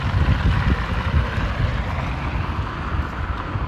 Soundscapes > Urban
Car passing Recording 38
Cars, vehicle, Road